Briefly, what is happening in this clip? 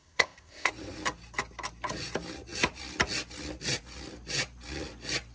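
Machete chopping and shaving into a green bamboo pole to cut out a rectangular hole.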